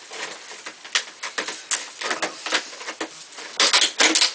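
Scissors cutting open a cardboard box: a run of irregular short snips and scrapes, densest and loudest near the end.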